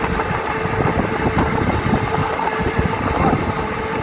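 Vehicle running along a road, with wind buffeting the phone's microphone and a steady hum.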